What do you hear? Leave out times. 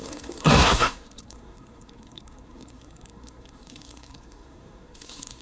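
Blood dripping in a quiet, blood-spattered room, heard as faint scattered drips.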